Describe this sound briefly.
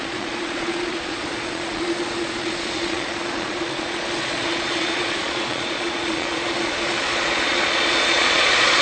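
Jet engines of a taxiing Boeing 787 (General Electric GEnx turbofans) at taxi idle.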